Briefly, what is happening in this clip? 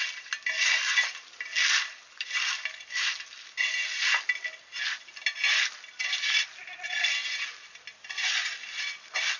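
Steamed small fish being mixed and mashed by hand with spices in a clay bowl.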